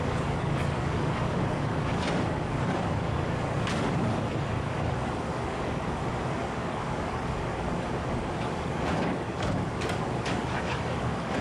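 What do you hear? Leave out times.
Steel chain links and slats of a new feed-wagon unloader chain clinking and clanking as the chain is fed and threaded onto the unloader.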